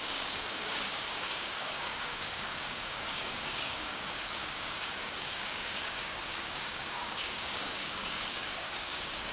Rijeka, Croatia - Building under construction